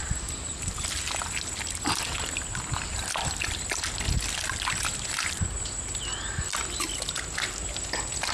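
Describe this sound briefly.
Bare hands squelching and slapping wet mud, packing it around the mouth of a buried clay pot trap.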